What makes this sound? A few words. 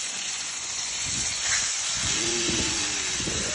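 sizzling steak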